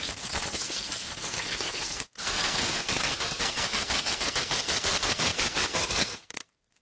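Bosch plunge router running as it cuts a slot into an MDF board, a steady loud whir that stops abruptly about two seconds in. After a brief gap, a different steady noise with rapid, even ticking and a faint high whistle runs on, then cuts off suddenly near the end.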